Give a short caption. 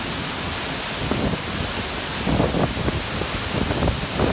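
A waterfall rushing steadily at close range inside a narrow rock gorge, heard as a loud, even hiss of falling water.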